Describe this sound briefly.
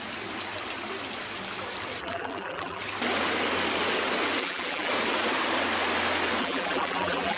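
Shallow river water rushing over rocks, a steady wash.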